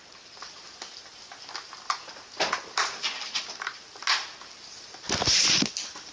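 Handling noise from a hand-held camera being moved about: a few scattered clicks and knocks, then a louder half-second rustle about five seconds in.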